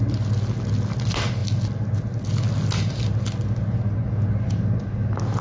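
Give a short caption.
Plastic bubble wrap crinkling and rustling as it is pulled off a small card box, with scattered sharp crackles.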